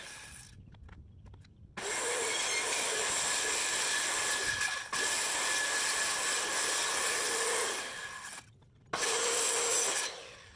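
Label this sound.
circular saw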